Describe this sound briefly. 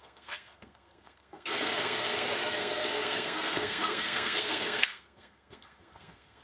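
Cordless drill boring a small hole through a pine wall board.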